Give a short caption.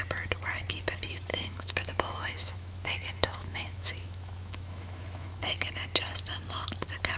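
A person reading a story aloud in a whisper, phrase by phrase, with small mouth clicks, over a steady low hum.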